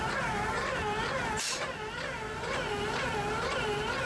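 Graco E-XP2 polyurea reactor's motor and proportioning pump running, a whine that dips and rises in pitch about twice a second. A short hiss about one and a half seconds in.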